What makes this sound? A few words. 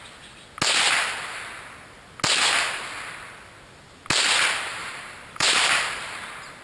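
rifle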